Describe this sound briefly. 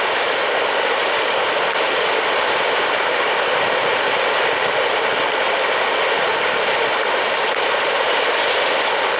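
Water gushing from a pipe outlet into a pond, a steady splashing rush of churning water, with a few sharp clicks scattered through it.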